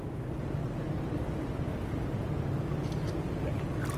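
Steady rush of a shallow stream's current, an even wash of water noise with a low rumble.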